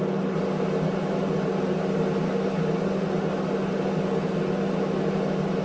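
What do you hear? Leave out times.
Steady hum of a bathroom exhaust fan, a low drone with a fainter higher tone above it and an even airy hiss.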